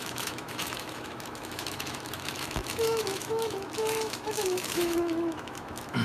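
Clear plastic packaging bags crinkling and rustling as microphone parts are handled and pulled out. About halfway through, a person hums a few short notes that fall at the end.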